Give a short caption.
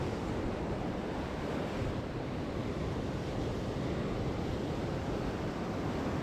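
Rough sea surf breaking and washing over shoreline rocks in a steady rush of whitewater, with wind on the microphone.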